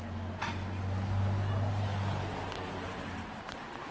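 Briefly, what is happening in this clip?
Street traffic.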